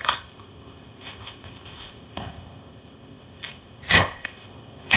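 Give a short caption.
Spoon, glass jar and drinking glass clinking and knocking as a drink is put together, in scattered sharp strokes.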